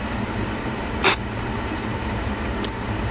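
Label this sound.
bow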